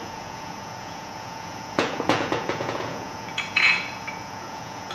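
Steel bolts and nuts clinking and knocking against the steel flanges of a rubber expansion joint as they are fitted by hand, in a burst about two seconds in and a second one just before four seconds, the last with a brief metallic ring.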